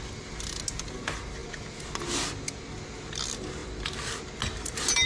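Scattered clicks and short scrapes of hands and tools working the plastic clips and fittings on a car engine.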